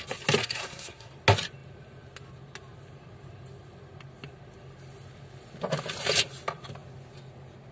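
Light clicks and clatter of a Vivo V21 smartphone being handled and turned over in the hand, in two bursts about five seconds apart, the sharpest click just under one and a half seconds in.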